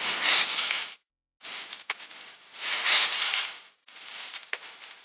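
A small spatula scraping and stirring a wet sand-and-cement mix in a tray: three gritty swishes, each a second or two long, with a couple of sharp clicks among them.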